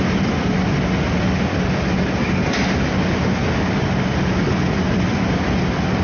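Steady low hum and rushing noise of a running motor vehicle, with a brief high hiss about two and a half seconds in.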